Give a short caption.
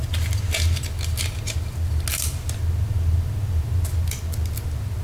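Scissors cutting wrapping paper close up, with the paper crackling and rustling: an irregular string of sharp snips and crinkles over a steady low hum.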